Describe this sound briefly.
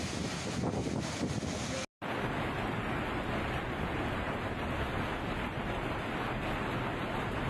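Muddy floodwater rushing down a rocky gully as a loud, steady rush of water.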